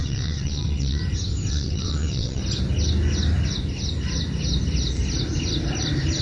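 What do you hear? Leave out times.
Wind rumbling on the microphone under birds chirping.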